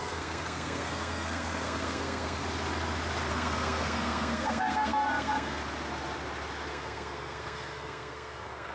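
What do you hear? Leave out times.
A heavy truck pulling two trailers passes at highway speed.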